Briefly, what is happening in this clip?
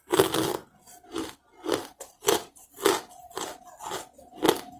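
Carbonated ice being bitten and chewed close to the microphone.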